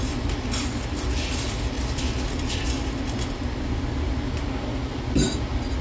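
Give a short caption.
Rinsed navy beans poured from a plastic colander into a slow-cooker's crock.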